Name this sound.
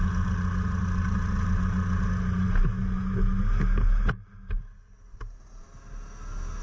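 snowmobile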